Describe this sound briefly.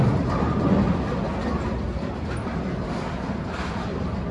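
Bowling-alley hall sound: the voices of players and spectators talking over a steady low rumble of balls and pins from the lanes.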